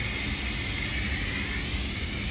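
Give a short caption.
Sandpaper on a purple 3M dust-extracting sanding block rasping back and forth over cured body filler, while the shop dust extractor drawing through the block's hose runs with a steady hiss and hum.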